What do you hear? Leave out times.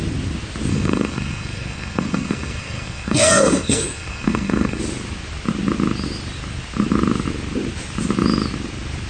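Domestic calico cat purring steadily, close up.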